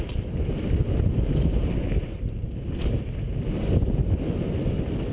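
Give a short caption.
Wind buffeting the helmet camera's microphone over the rumble and rattle of a mountain bike's tyres on dirt and paver trail at downhill speed.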